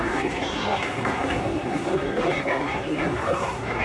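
A crowd of children chattering and calling out at once, many voices overlapping.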